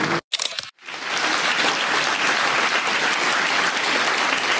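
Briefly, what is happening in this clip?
Audience applauding steadily.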